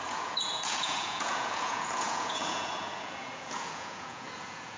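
One-wall handball rally: the small rubber ball is slapped by hand and smacks off the wall and floor in several sharp hits, with sneakers squeaking on the court floor a couple of times, over a loud steady rushing noise.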